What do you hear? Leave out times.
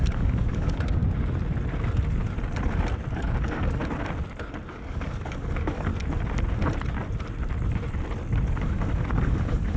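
Mountain bike riding down rocky singletrack, heard from a helmet-mounted camera: a steady rush of wind on the microphone, with the tyres crunching over gravel and loose rock and the bike rattling over many small bumps.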